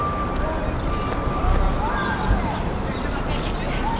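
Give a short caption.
Outdoor city-park ambience: a steady low background rumble with indistinct voices of passers-by.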